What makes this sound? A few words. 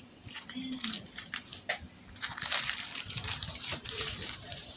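plastic bag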